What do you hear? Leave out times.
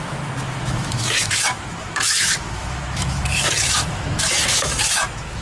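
Steel trowel scraping and rubbing fresh cement plaster onto a concrete block foundation wall, in about half a dozen short strokes with pauses between.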